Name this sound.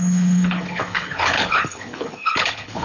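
classroom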